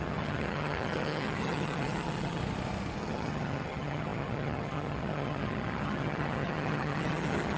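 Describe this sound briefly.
Steady road-traffic noise, with vehicles passing close by in several swells that rise and fade.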